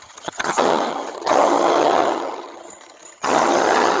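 Pistol shots picked up by a body-worn camera: the officer's own service handgun, fired by the man who took it. There are two sudden loud bangs, about one and a half seconds in and again about three and a half seconds in, each trailing off as about a second of harsh, distorted noise. A few sharp knocks come before them.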